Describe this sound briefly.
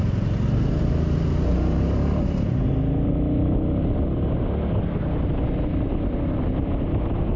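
Road traffic: a steady loud rumble of motor vehicles.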